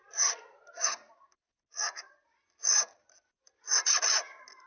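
Steel hand file rasping across a metal key blank as a replacement motorcycle key is cut by hand. Single strokes come about a second apart, then three quick strokes about four seconds in.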